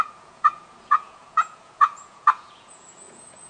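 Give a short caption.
A turkey yelping.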